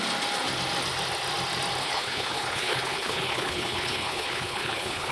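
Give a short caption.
Diesel engine of a heavy machine running steadily at idle.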